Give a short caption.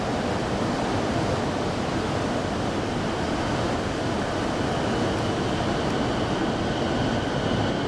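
JR East E217 series electric train moving slowly along a station platform: a steady rumble of train and platform noise.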